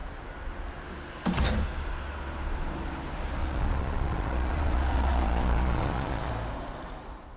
Maribor, Slovenia, Koroška c. - Stairway walk, exiting the house
A short stairway walk on Koroška street. Handheld stereo recording (Zoom H4).